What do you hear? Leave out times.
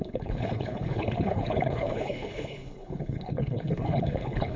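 A scuba diver breathing through a regulator underwater.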